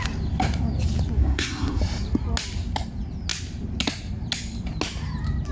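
Meat being chopped with a blade on a wooden chopping block: about a dozen sharp chops at an uneven pace, roughly one to two a second.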